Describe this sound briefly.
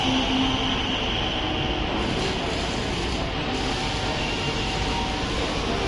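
Truck brake roller tester running: its electric drive motors, chain drive and grit-coated rollers spinning with a steady mechanical running noise.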